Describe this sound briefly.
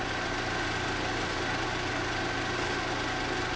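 Steady machine drone with a low hum and a high whine, unchanging throughout.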